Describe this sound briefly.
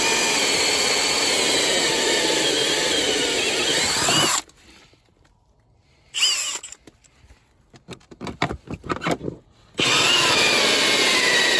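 Cordless drill turning a 1¼-inch hole saw, cutting through the house wall's wood.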